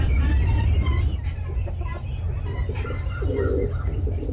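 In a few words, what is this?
birds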